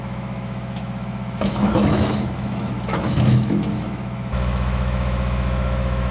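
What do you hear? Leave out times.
Wheeled excavator's diesel engine running steadily while its bucket scrapes and handles earth and broken rubble.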